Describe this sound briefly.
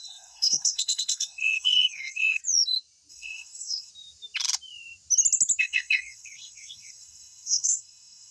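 A caged songbird singing in short phrases of varied chirps, whistles and fast trills.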